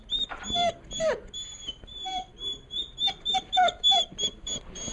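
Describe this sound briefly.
Nine-month-old Vizsla puppy whining: a string of short, high-pitched whines, a few of them sliding down in pitch. She is begging to be let up onto the bed.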